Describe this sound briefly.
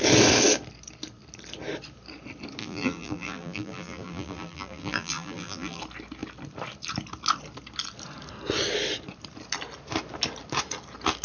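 A person eating instant ramyeon with wet, loud slurps of noodles.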